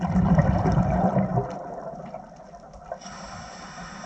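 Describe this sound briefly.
Scuba diver breathing through a regulator underwater: a hissing inhale through the regulator.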